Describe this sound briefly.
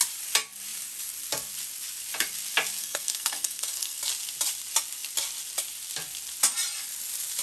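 Fried rice sizzling on a Steelmade USA steel flat-top griddle, with frequent sharp clicks and scrapes as a spatula and food mover chop and turn it against the steel plate.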